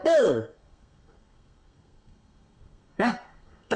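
A man speaking Khmer. A falling phrase ends well under a second in, then comes a pause of about two and a half seconds of near silence, and two short syllables follow near the end.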